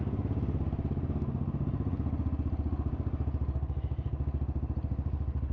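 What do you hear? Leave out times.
Motorcycle engine running steadily, with little change in engine speed, heard from on the bike.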